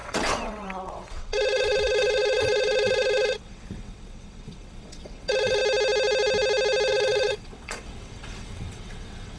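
Telephone ringing twice with a trilling ring, each ring about two seconds long with a two-second gap between them, followed by a click about seven and a half seconds in.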